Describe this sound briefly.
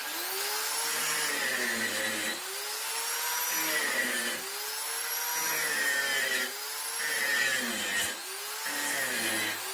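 Handheld electric power sander with a round sanding disc, working a rough wooden plank.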